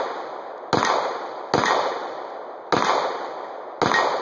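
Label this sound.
pistol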